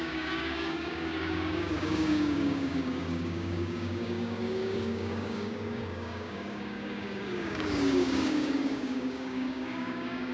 Scratchers Ln, West Kingsdown, Longfield, UK - British Superbikes 2005 ... 600 ...
British Superbikes 2005 ... 600 free practice one ... one point stereo mic to minidisk ...
26 March